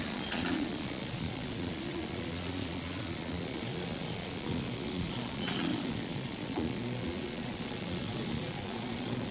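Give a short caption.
Steady factory machinery noise with a low hum that shifts in pitch, and a few sharp metallic clicks while a roller is fitted into a crusher.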